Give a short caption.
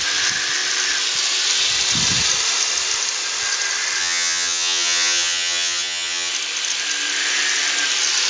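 Small corded angle grinder running at high speed, its disc grinding the cutters of a dull Stihl chainsaw chain to sharpen it. A steady high whine.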